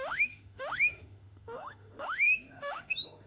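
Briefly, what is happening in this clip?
Guinea pig wheeking.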